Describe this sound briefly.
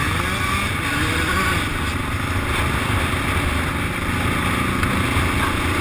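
Dirt bike engine running at low speed over a gravel trail, its pitch rising and falling a little with the throttle.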